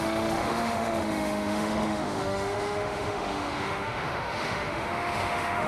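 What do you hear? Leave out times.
Several radio-controlled scale model aircraft engines running together in flight.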